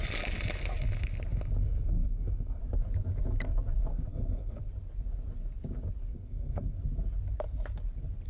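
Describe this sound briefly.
River current heard through an underwater camera.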